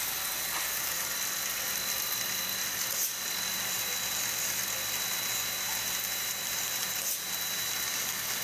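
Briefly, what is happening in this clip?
Extrusion line machinery running.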